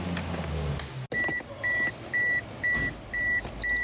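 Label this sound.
car chime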